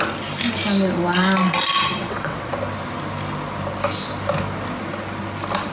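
Hard plastic toy pieces clicking and clattering as they are handled, a few sharp separate clicks with the loudest about one and a half seconds in.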